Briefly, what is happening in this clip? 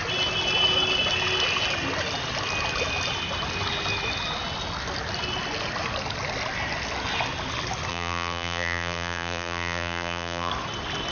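Small pond fountain trickling and splashing steadily into the water.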